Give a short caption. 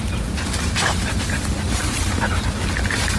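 Dogs sniffing and rustling through dry grass and sticks at the mouth of a burrow, with a few short, sharp sniffs.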